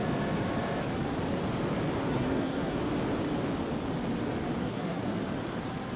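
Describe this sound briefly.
Brushless electric motor and pusher propeller of a Bixler 3 RC plane in flight, recorded by its onboard camera: a steady whine that drifts slightly in pitch with throttle, over wind rush.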